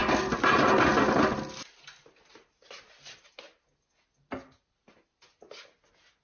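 Potatoes tumbling out of a crinkling plastic bag into a metal storage canister, cut off abruptly about one and a half seconds in. Then a few soft knocks as plastic plant pots are set down on a ceramic tray.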